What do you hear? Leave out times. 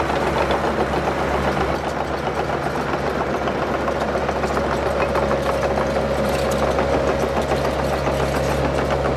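Diesel engines of tracked mini excavators running steadily with a low hum.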